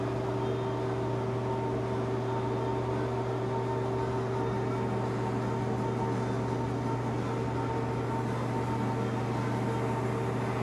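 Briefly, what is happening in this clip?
Steady machine hum of paint-booth spraying equipment running: a constant low drone with a fixed higher tone above it and an even airy hiss, unchanging throughout.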